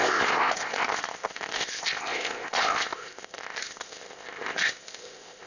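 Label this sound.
ice chisel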